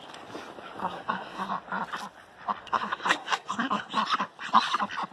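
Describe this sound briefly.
Domestic ducks quacking in a dense run of short, repeated calls while being fed corn.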